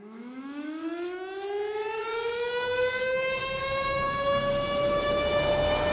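A siren-like wail winding up from silence: one slow rising tone with many overtones that grows louder and levels off near the end.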